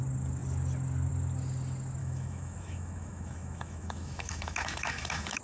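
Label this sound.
crickets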